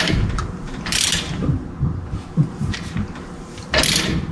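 Hand ratchet wrench clicking in three short bursts as its handle swings back between pulls, tightening the nut that draws the tapered king pin lock pin into the steering knuckle.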